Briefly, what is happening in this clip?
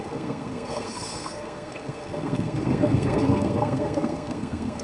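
Scuba diver breathing through a regulator underwater: several rushing bursts of exhaled bubbles at irregular intervals, with short hissing inhalations between them.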